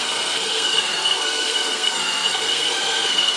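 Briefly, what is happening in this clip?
Hand drill spinning a Lisle 15000 cylinder hone in the bore of a 12 hp Briggs & Stratton engine, a steady whine with a slightly wavering pitch.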